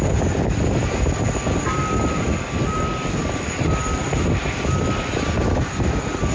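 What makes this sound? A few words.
airplane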